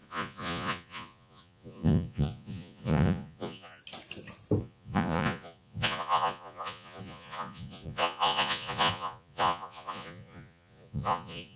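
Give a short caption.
Irregular clatter, clinks and knocks of a stainless-steel saucepan, a steel grinding blade and spanners being handled and set down on a wooden table, coming in uneven bursts.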